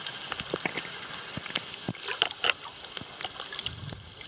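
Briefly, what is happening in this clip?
Underwater ambience picked up by a submerged camera.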